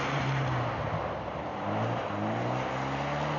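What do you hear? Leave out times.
Historic rally cars driving hard on a snow-covered track, engines revving up and falling back again and again through gear changes and corners as they pass.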